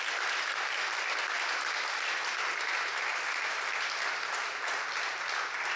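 Congregation applauding: dense, steady clapping that begins to thin and fade near the end.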